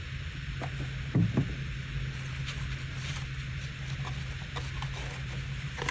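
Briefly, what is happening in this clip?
Hands handling paper pieces and pressing glued flaps together: faint rustling and small clicks.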